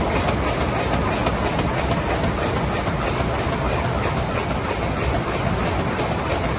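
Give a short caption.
MBO paper finishing line running, the printed paper web travelling at speed over its rollers: a steady, even machine noise with a faint regular ticking.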